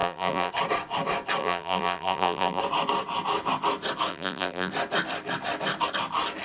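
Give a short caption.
A flat hand sanding stick rubbed in quick back-and-forth strokes along the wooden stringers of a model boat hull, fairing them to the line of the bulkheads.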